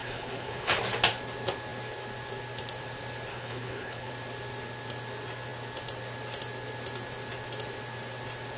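Computer mouse clicking: a louder cluster of clicks about a second in, then a dozen or so short, sharp clicks, many in quick pairs, spread through the rest. A steady low hum and a faint high whine run underneath.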